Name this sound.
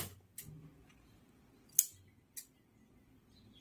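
sewing machine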